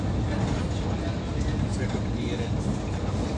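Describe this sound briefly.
Moving passenger train heard from inside the coach: a steady rumble of wheels on the track and the coach body.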